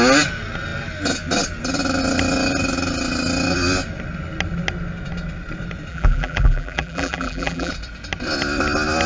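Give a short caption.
Two-stroke dirt bike engine revving up and falling back again and again while riding off-road.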